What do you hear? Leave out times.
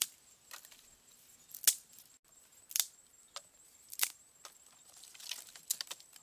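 Dry sticks and leaf litter being handled: irregular sharp cracks and snaps of twigs, with bursts of dry rustling.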